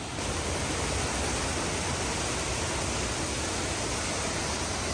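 A waterfall's steady rush of falling water, even and loud. It gets a little louder about half a second in.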